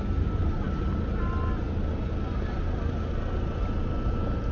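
Steady urban traffic ambience: a continuous low rumble of passing road traffic.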